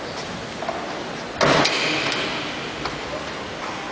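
A few sharp clicks or knocks over steady background noise. The loudest two come about a quarter-second apart, about halfway through, with fainter ticks before and after.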